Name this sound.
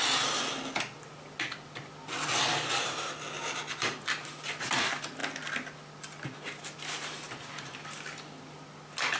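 craft knife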